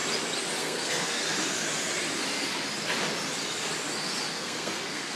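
Several radio-controlled short course trucks racing on a dirt track: a steady blend of motor whine and tyre noise.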